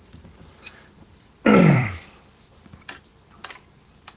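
A short, throaty vocal sound that falls in pitch, about one and a half seconds in and the loudest thing here. A few faint clicks follow as the hot knife is handled.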